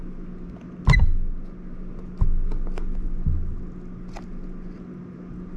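Small clicks and taps of a razor blade and plastic membrane keypad being handled on a wooden counter while the keypad layers are pried apart. There is a loud knock about a second in and two duller knocks over the next two and a half seconds, over a steady low hum.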